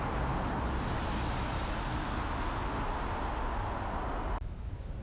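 Steady wind rush and rumble on a bike-mounted camera's microphone while cycling, mixed with road and traffic noise. About four and a half seconds in the noise abruptly drops and turns duller.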